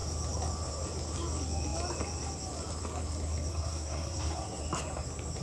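Insects chirping in the vegetation: a faint, high, pulsing trill that fades and returns, with faint distant voices.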